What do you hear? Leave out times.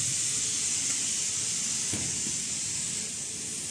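Steady high-pitched air hiss over a low rumble of running factory packaging machinery, with a couple of faint knocks.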